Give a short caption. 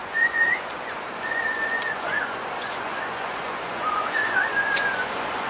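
Thin whistled notes in a few short, slightly wavering phrases over a steady background hiss, with a few faint clicks.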